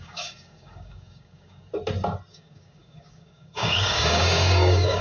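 Two brief handling knocks, then about four seconds in a corded electric drill clamped in a homemade wooden jig starts and runs steadily, its bit boring a hole through an aluminium pipe; the drilling is the loudest sound.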